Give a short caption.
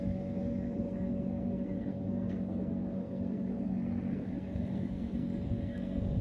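A steady mechanical hum over a low rumble, holding a constant pitch.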